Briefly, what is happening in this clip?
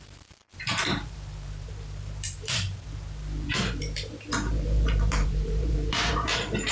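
Plastic K'nex rods and connectors clicking as they are snapped together and handled.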